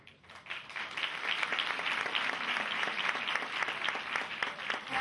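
Audience applauding: the clapping starts just after a short silence, swells within about a second, and then holds as dense, steady applause.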